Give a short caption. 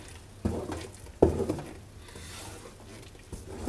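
Wooden spoon stirring and beating a thick sesame-and-hazelnut paste in an aluminium pot.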